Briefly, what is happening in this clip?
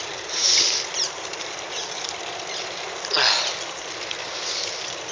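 Many short, high chirps of small birds over a faint steady hiss of bicycle tyres on a paved path.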